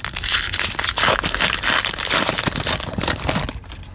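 Foil wrapper of a Panini Prizm baseball card pack being torn open and crinkled by hand, a dense crackling that stops shortly before the end.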